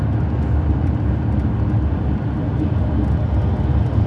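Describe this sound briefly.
Steady low road rumble inside a car's cabin at highway speed: tyre and engine noise heard through the closed windows.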